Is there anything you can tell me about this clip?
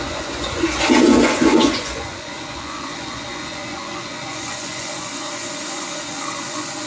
Sound effects > Objects / House appliances
WATRPlmb-Samsung Galaxy Smartphone, CU Toilet Flush, Air Tank Fill 02 Nicholas Judy TDC
A toilet flushing.
air-tank, fill, flush, Phone-recording, toilet